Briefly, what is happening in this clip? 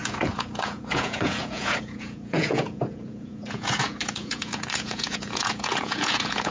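Plastic packaging bags, including a metallised anti-static bag, crinkling as they are handled and unwrapped.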